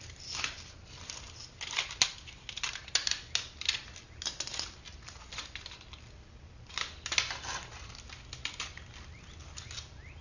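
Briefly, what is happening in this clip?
Plastic casing and circuit boards of a portable DVD player being pried apart and handled: irregular clicks, snaps and scrapes of plastic.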